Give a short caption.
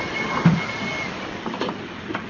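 Wooden mallet knocking on a chisel and the wooden door frame.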